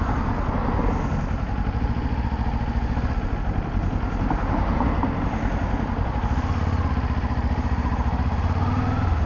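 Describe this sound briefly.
Kawasaki Z400's 399 cc parallel-twin engine running while riding through city traffic.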